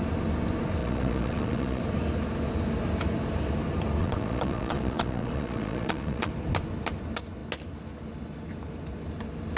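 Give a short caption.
Farrier's hammer driving nails through a new steel horseshoe into a horse's hoof.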